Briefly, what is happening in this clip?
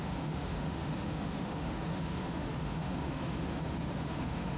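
Compressed-air paint spray gun hissing steadily as paint is laid onto a car's tailgate, over a steady low hum.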